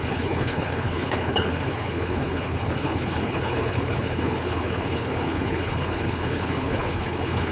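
Steady low hum and hiss, like machinery running, with two faint clicks about a second in.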